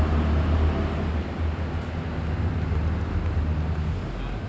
Soundscapes > Urban
Trafico en el parque San Salvador
Ambient sound. Traffic sound at a park in central San Salvador. We can hear voices on the background.
ambient, america, central, el, engines, field, park, recording, salvador, san, traffic